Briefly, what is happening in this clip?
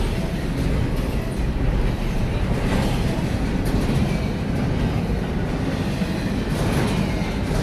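Double-stack intermodal freight train rolling past: a steady rumble and clatter of well-car wheels on the rails.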